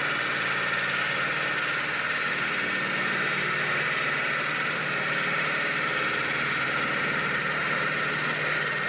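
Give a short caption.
Remote-controlled concrete floor saw running steadily at constant load, its blade cutting concrete with a continuous grinding whine over the machine's drone.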